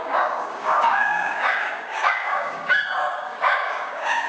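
Dog barking repeatedly: about eight short, sharp barks, roughly two a second.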